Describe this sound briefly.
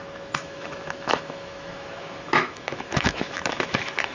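Plastic LEGO minifigure blind bag crinkling and crackling as it is handled and pulled open.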